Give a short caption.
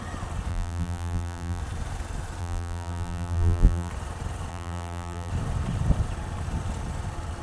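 Wind buffeting the phone's microphone: a low, uneven rumble that rises in gusts.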